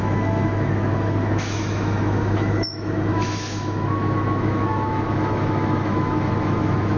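CC 206 diesel-electric locomotive passing slowly at close range, its engine running with a steady low drone over rail and running-gear noise, with faint thin whining tones. Two short hisses come about one and a half seconds in and again a second and a half later.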